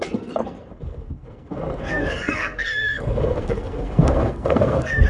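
Shrill, bird-like screeching calls from a feathered creature, in two bouts, about one and a half seconds in and again near the end, over knocks and rustling.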